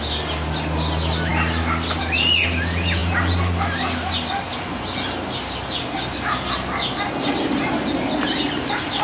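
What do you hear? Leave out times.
Birds chirping steadily in the background.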